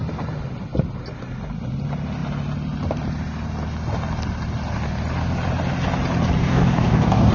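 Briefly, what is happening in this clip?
Jeep Liberty SUV's engine running at low speed as it crawls up a rocky dirt trail, getting louder as it comes close and passes by, with tyres crunching over loose stones and a couple of sharp knocks of rock.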